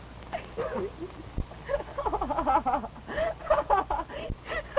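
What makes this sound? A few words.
laughter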